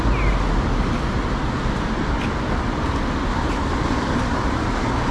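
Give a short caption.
Steady road traffic noise with a low rumble from passing cars.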